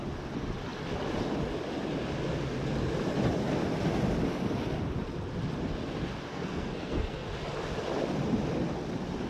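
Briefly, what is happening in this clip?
Rough sea waves breaking and washing over the boulders of a rock breakwater, swelling and falling several times, with wind buffeting the microphone. A few brief knocks stand out early on.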